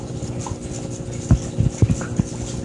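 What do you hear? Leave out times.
Steady hum of aquarium equipment, such as a pump or filter motor, with scattered sharp taps and knocks.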